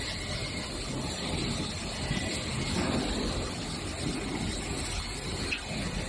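Steady low rumble and hum of production-line machinery and equipment, with no distinct clicks or impacts.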